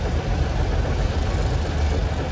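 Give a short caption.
Steady low rumble of road traffic and vehicle engines, with faint voices in the background.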